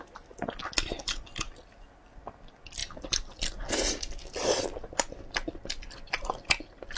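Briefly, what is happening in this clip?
Close-miked eating: irregular wet bites and chewing into saucy braised meat held in the hands.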